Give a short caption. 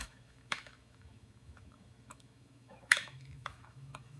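Scissors snipping at a clear plastic package, a handful of irregular sharp clicks and snaps of the plastic.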